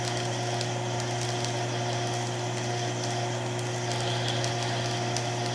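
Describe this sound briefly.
Sherline Series 4400 benchtop lathe running at 800 RPM while a 1/4-inch high-speed steel tool takes a dry .050-inch cut on a 5/8-inch brass bar. A steady motor hum with a few higher steady tones, over the even hiss of the cut, with scattered small ticks.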